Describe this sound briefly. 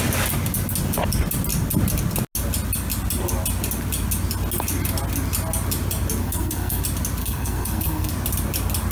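Kenmore ceiling fan running, its motor giving a steady low hum under a fast, light ticking.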